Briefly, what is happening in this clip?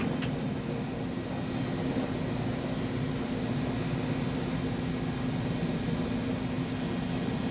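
Mi-17 helicopter's twin turboshaft engines and main rotor running steadily, heard from inside the cockpit: a loud, dense hum with a steady low drone and a thin high whine above it.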